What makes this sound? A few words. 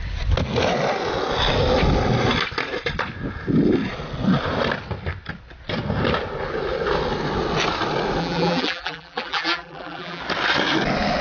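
skateboard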